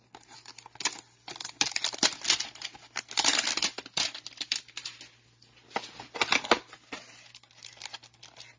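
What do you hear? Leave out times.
A cardboard trading-card hanger box being torn open by hand.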